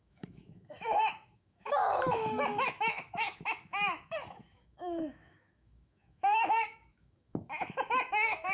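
A toddler laughing hard in runs of quick, high-pitched bursts, with short pauses between the runs.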